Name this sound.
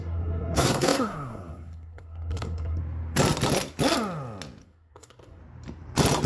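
impact wrench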